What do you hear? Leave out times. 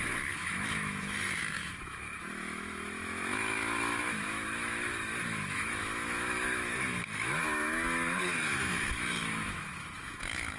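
Motocross bike engine heard from the rider's helmet camera, revving up and dropping back over and over as the rider accelerates and shifts around the dirt track.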